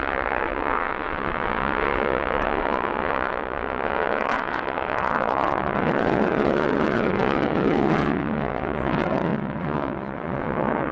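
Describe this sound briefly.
Jet noise from a Sukhoi Su-27P's twin AL-31F turbofans during a flying display.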